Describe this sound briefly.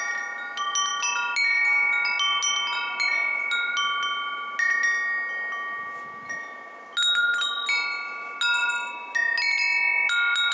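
Wind chimes ringing: clusters of high, clear metallic notes of several pitches, struck at uneven times, each ringing on and overlapping the others.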